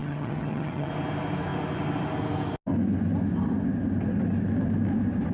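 Interior running noise of a passenger train carriage: a steady hum, then after a split-second dropout about three seconds in, a louder, rougher rumble as the train rolls along.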